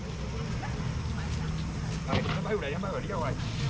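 Chatter of customers' and sellers' voices at a busy outdoor seafood auction stall, with a louder stretch of talk after about two seconds, over a steady low hum.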